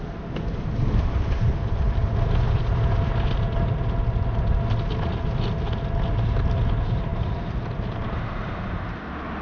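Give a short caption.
Riding noise from a bicycle ride: a steady low rumble of wind and road noise.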